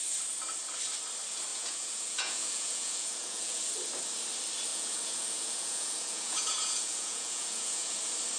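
Steady hiss of air at a plasma cutting table, with a few faint clinks and scrapes as thin steel pieces cut from an old handsaw are handled on the slats.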